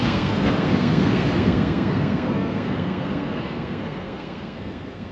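Ocean surf: a wave breaks with a sudden rush of noise, then washes up the beach and slowly dies away over several seconds.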